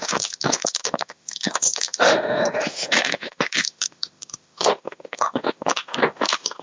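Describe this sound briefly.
A person chewing and crunching a meal of rice, dal and vegetables eaten by hand.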